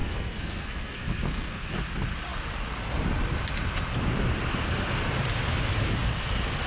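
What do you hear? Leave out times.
Wind buffeting a motorcycle rider's camera microphone, a heavy low rush, with the motorcycle's engine and road noise underneath; it swells and eases as the bike speeds up and slows.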